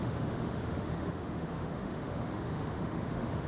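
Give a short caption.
Fast-flowing river water rushing steadily and loudly.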